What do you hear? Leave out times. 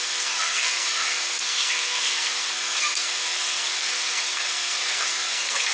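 DLP resin 3D printer running as its build plate lifts slowly: a steady hiss with faint steady tones, scattered small squeaks and a few sharp clicks.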